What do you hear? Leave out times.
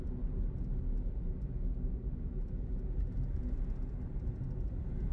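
Steady low rumble of a car driving, with engine and road noise heard from inside the cabin.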